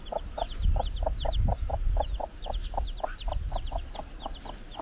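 A broody hen clucking in a quick, steady run of about four clucks a second, with short high peeps from her chick over it: a mother hen keeping in touch with her newly hatched chick.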